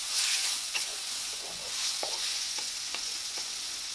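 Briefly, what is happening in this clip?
Tomato and shallot masala sizzling in oil in a metal pan, stirred with a wooden spatula that scrapes now and then. The sizzle comes in stretches, louder at some moments and softer at others.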